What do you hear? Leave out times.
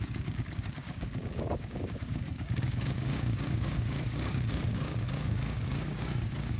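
Quad bike (ATV) engine running and being revved as the quad is driven out of soft sand.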